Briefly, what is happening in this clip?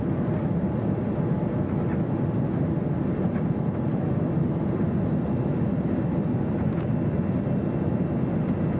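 Steady cabin roar of a Boeing 787-9 in flight, heard from a window seat beside the engine: engine noise and rushing air.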